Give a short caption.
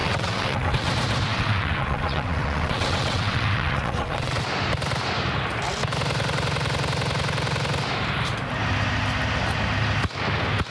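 Automatic rifle and machine-gun fire in a street battle: dense overlapping shots throughout.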